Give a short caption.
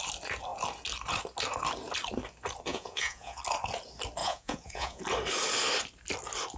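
Close-miked biting and chewing of bone-in fried chicken coated in a thick spicy sauce: irregular crunches of the fried crust with wet, sticky mouth sounds.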